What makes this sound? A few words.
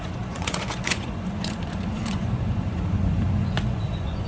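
package handling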